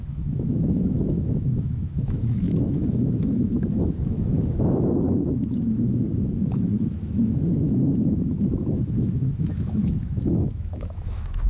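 Wind gusting on the microphone, with water sloshing against a kayak's hull.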